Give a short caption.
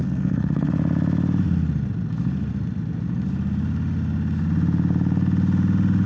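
Motorcycle engine running steadily while riding at low speed.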